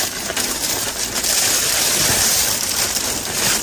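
Plastic packaging bag rustling and crinkling irregularly as a new quilt is pulled open from it by hand.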